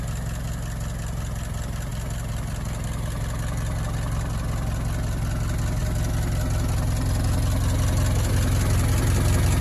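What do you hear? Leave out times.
Ford Model T farm truck's four-cylinder flathead engine running steadily at idle.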